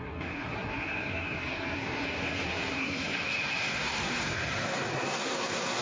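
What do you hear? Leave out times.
Boeing 737-300's CFM56-3 turbofan engines passing low overhead on landing approach.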